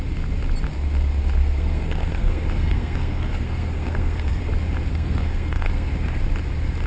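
A vehicle driving slowly over soft beach sand: a steady low engine and tyre rumble heard from outside the body, with light scattered ticks and rattles.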